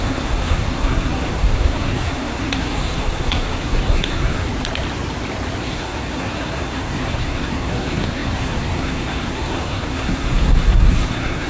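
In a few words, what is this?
stream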